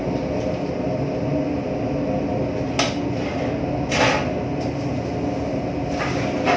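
Steady low mechanical hum, with a few short knocks, the clearest about three and four seconds in.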